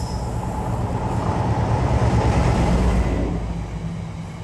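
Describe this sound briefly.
Diesel freight locomotive approaching unseen.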